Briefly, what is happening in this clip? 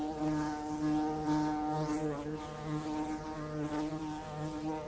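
Flying insects buzzing, a steady wing drone like flies and bees.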